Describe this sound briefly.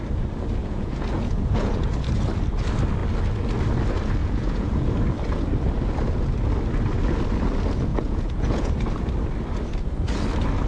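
Wind buffeting the microphone and tyres rolling over a dirt trail on a moving mountain bike: a loud, steady rumble with occasional short knocks and rattles from bumps.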